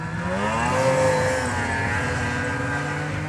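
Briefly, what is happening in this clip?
Snowmobile engines revving as the sleds ride by and climb the slope.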